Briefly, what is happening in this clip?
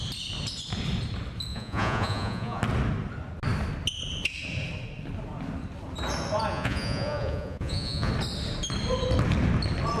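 Live basketball game sounds echoing in a gym: the ball bouncing on the hardwood floor, repeated short knocks, sneakers squeaking, and players' indistinct voices.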